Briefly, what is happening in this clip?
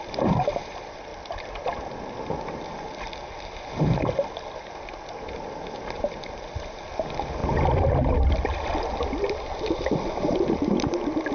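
Muffled underwater sound through a camera's waterproof housing.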